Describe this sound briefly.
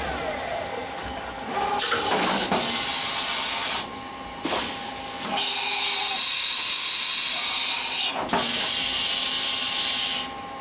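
CNC vertical mill with a four-axis rotary table cutting.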